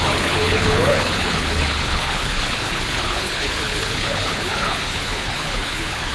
Löhrrondell, Bus Station, Koblenz, Deutschland - Löhrrondell 8
Binaural recording of the square. Eight of several recordings to describe the square acoustically. People on the phone or talking, waiting for the bus on a friday afternoon .
Koblenz, Germany, 19 May